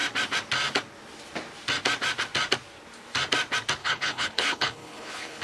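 Stripping knife raking through a terrier's coat in several runs of quick rasping strokes, about six a second, pulling out loose undercoat.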